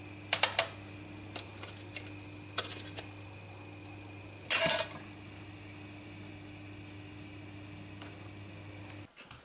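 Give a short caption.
A steel pipe-forming tool clinking and clattering against a gas hob and its pan supports several times.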